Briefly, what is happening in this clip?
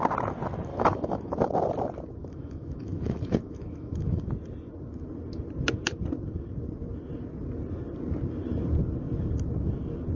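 Wind rushing over a bike-mounted action camera's microphone while riding a bicycle, a steady low rumble with scattered rattles and clicks from the bike and mount over the road surface.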